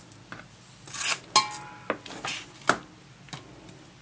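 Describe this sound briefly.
Sharp carbon-fiber scissors snipping through carbon fiber cloth to trim the excess from a mold: several crisp snips at irregular intervals.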